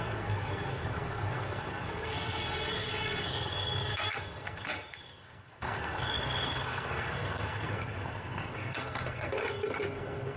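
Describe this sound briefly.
Home kitchen cooking sounds: steel pots, a pressure-cooker lid and spoons clinking and scraping, with liquid sounds. A steady low hum runs underneath, broken by a few sharp clatters.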